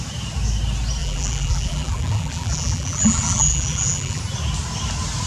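Outdoor ambience of repeated short, high bird chirps over a steady low rumble, with one brief sharp chirp and click about two and a half seconds in, the loudest sound.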